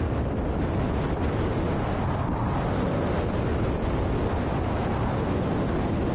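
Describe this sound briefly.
Loud, steady wind rumble on a helmet-mounted GoPro's microphone from skiing downhill at speed.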